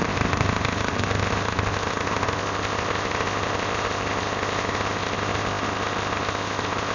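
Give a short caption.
Predator 212 single-cylinder four-stroke engine on a mud motor, upgraded to about 9 hp with a go-kart kit, running hard as it pushes the jon boat at speed.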